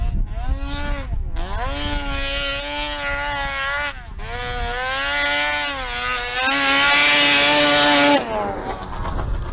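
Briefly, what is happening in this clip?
600-class Arctic Cat snowmobile engine revving hard up a hill climb, its pitch rising and falling as the throttle is worked.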